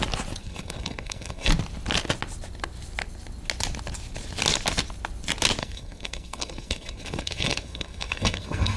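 Plastic packaging bag crinkling and crackling as it is handled and its cardboard header card is torn off, with several sharp snaps, the loudest about one and a half, four and a half and five and a half seconds in.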